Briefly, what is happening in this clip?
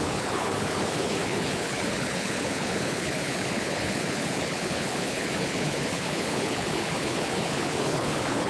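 Mountain stream rushing over rocks and small cascades, a steady, even rush of water.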